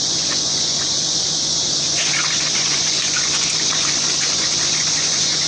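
Ice and liquid rattling in a stainless steel cocktail shaker shaken hard, a dense clatter of clicks starting about two seconds in. Crickets keep up a steady high drone throughout.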